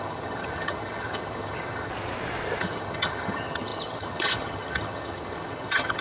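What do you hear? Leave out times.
Small clicks and taps of a chrome horn button cap being pressed and twisted into its retaining clip on a steering wheel hub.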